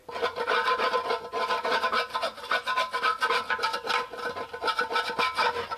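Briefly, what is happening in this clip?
Scraping on the pony motor's fuel tank, clearing caked oily gunk off the metal.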